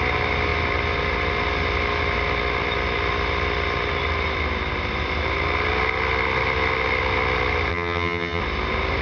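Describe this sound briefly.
Paramotor engine and propeller running steadily.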